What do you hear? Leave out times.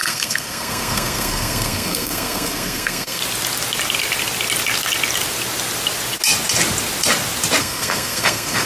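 A wire whisk beating egg and milk in a glass bowl.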